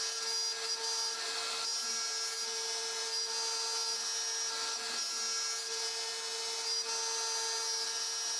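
X-Carve CNC router spindle running at speed with a steady high whine, its small bit cutting a pocket into a plywood board. The cut re-machines a single pocket to the correct depth.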